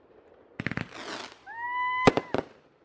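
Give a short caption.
Consumer aerial fireworks bursting overhead.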